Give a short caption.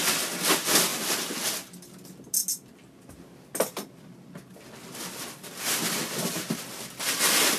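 Cardboard box being cut and pulled open: stretches of scraping and tearing cardboard.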